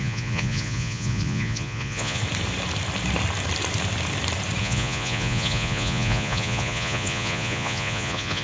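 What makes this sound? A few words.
deep frying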